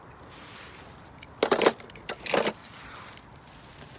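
Two short rustles of dry grass and leaves, a little under a second apart, over faint outdoor hiss.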